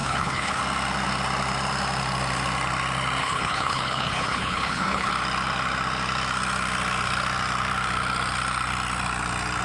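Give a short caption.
A farm tractor's engine running steadily under load as it pulls the sled down a tractor-pull track.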